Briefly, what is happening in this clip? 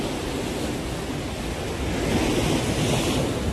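Sea waves washing against a concrete breakwater, with wind buffeting the microphone as a steady rush.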